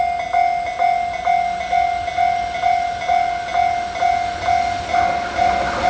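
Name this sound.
crossing bell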